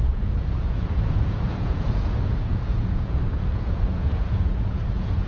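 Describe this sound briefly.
Strong wind buffeting the microphone in a steady low rumble, over the rush of waves and boat engine noise.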